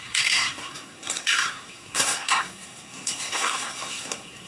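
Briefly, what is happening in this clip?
Aerosol spray-paint cans giving short, irregular spurts of hiss, mixed with light metallic clinks of cans and tools.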